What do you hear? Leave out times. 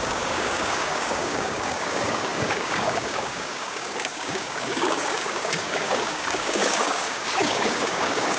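Water splashing and rushing along a sea kayak's hull as it is paddled.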